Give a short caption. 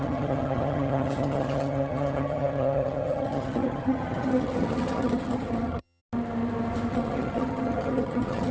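Inside a moving Gardner-engined MCW Metrobus double-decker.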